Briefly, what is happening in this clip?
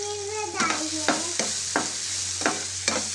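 Chopped onion and tomato sizzling in hot oil in a metal wok while a spatula stirs them, with repeated scraping strokes. Squeaky, wavering scrapes of the spatula on the pan come at times.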